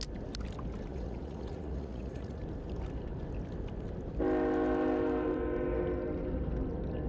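Steady rush of water from the spillway's tailwater. About four and a half seconds in, a loud horn sounds one held blast of several tones at once for about two seconds, then fades.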